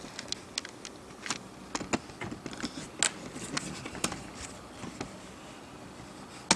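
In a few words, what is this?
hand tools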